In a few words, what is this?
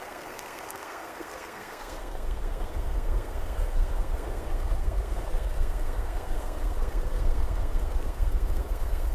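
river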